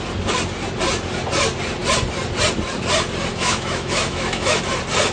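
Windshield removal wire sawing back and forth through the urethane bead holding a 1991 Honda CRX Si's windshield, an even scraping rhythm of about two strokes a second.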